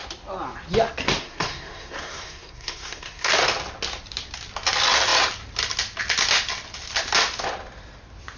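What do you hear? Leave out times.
Shattered glass and plastic layers of an LCD monitor panel crunching and crackling in about a dozen irregular bursts.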